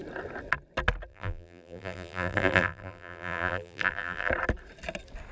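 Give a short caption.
Muffled underwater noise picked up by a camera held below the surface.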